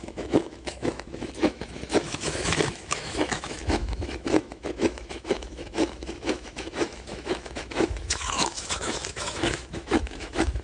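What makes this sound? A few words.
ice chewing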